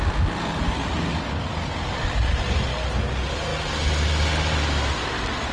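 Road vehicles driving past: a fire service van passes close by with engine drone and tyre noise, loudest about three and a half seconds in, with no siren sounding.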